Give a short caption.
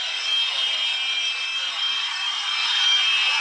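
Twin Saturn/Lyulka AL-31F turbofans of a Sukhoi Su-27UB taxiing: a steady rushing jet noise with a high, multi-toned turbine whine on top.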